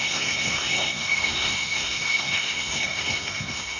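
A mass of glass wine bottles sliding and tumbling off a truck trailer onto the pavement: a steady, loud jangling clatter and grinding of glass on glass.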